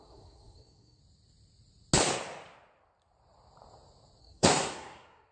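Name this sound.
revolver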